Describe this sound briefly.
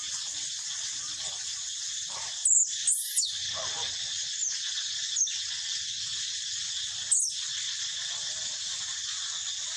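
Steady high-pitched insect chorus, broken by a few short, sharp squeaky animal calls.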